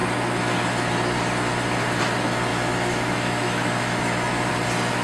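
Steady low electrical hum over a constant hiss, typical of the pumps and filtration running on a stingray holding tank.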